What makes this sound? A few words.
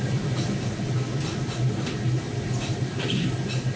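machine hum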